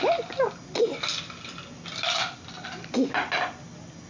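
A small toy puppy rattling and clinking a small hard toy as she bats and rolls it on the carpet: a few short, sharp bursts, with short squeaky sounds in the first second. A person laughs near the end.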